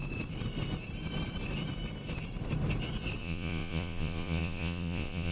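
Box truck driving on the road: a steady rumble of engine and tyre noise.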